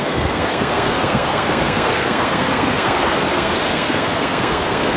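Ocean surf breaking and washing up a sandy beach: a steady rushing hiss with no let-up.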